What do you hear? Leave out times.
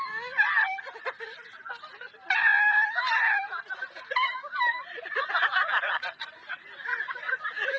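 A man's vocal imitation of a dog yelping and whining as if being beaten: repeated high, wavering cries, with laughter mixed in.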